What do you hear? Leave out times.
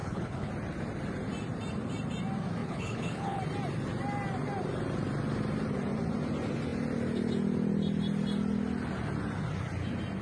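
Road traffic from a moving vehicle: car and motorcycle engines running steadily, with voices mixed in.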